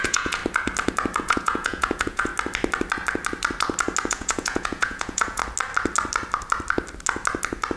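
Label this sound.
mouth clicks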